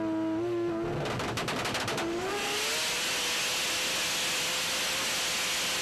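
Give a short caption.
Turbocharged 20B three-rotor engine of a drag car running hard at high revs.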